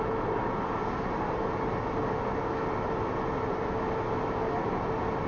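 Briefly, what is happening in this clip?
Toulouse metro's rubber-tyred VAL train running at speed, heard from inside the car.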